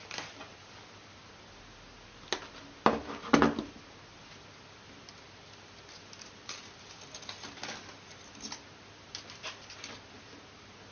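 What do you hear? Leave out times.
Copper wire being handled, cut and twisted by hand on a work table: scattered small clicks, snips and rustles.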